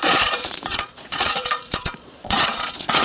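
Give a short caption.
Gravel crunching and scraping in irregular bursts with short pauses between them.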